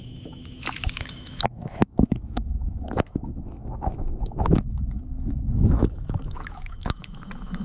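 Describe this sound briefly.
Paddling on a stand-up paddle board: irregular splashes, sloshing and knocks on the water.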